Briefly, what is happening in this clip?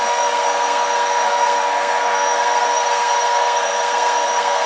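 A steady mechanical hum with a constant whine in it, from a running motor-driven machine.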